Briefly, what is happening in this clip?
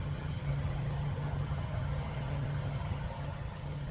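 A steady low rumble that wavers unevenly in loudness, with no distinct event standing out.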